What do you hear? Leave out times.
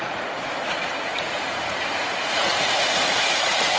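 Chikuho Electric Railway 3000 series articulated car passing at close range.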